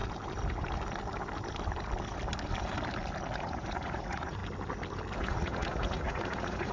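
Curry gravy simmering steadily in a large iron kadai around whole fried chickens, with small crackles throughout, as a ladle pours gravy over the birds.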